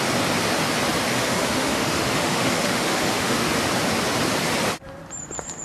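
A loud, even hiss of static-like noise that starts abruptly and cuts off suddenly about five seconds in.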